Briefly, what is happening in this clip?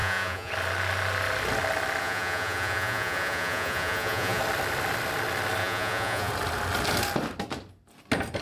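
A few wooden knocks and clunks.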